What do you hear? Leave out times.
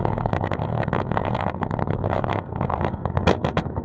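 Ride noise of a bicycle picked up by a camera mounted on the handlebars: steady tyre and road rumble.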